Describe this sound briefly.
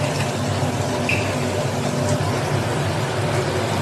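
Sauce poured from a bottle into a steel pan of cooking vegetables, over a steady low hum.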